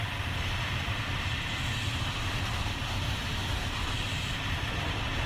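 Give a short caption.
Sport motorcycle engine running steadily at highway cruising speed, with wind rushing over the camera microphone.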